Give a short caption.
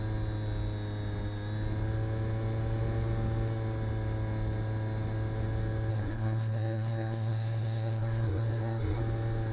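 Model aircraft motor and propeller heard from an onboard camera: a steady droning tone that dips and rises slightly with throttle.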